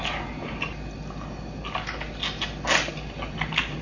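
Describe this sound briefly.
Close-miked mouth sounds of a person biting and chewing lobster tail meat: scattered wet smacks and small clicks.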